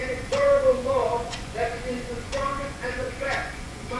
godard´s one plus one vs. das büro
the city, the country & me: september 2, 2010
Berlin, Germany, 2 September